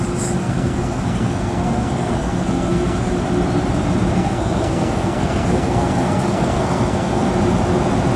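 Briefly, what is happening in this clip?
MTR Kwun Tong Line M-Train running through the station without stopping, behind platform screen doors: a steady hum over wheel-on-rail rumble.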